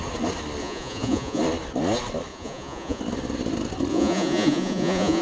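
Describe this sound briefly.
Dirt bike engine under hard riding, its pitch rising and falling again and again as the throttle is opened and rolled off.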